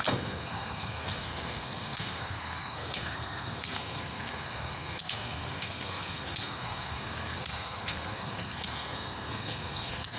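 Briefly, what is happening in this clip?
Machete chopping wooden stakes.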